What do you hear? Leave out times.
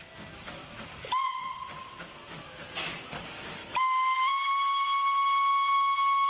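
Small steam tank locomotive sounding its steam whistle.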